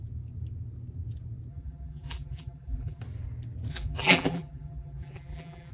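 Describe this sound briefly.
Small craft scissors snipping a few times through paper or sticker stock.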